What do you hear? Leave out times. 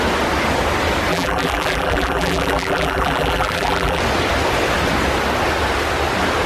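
Steady rushing of a flooded creek running high and fast.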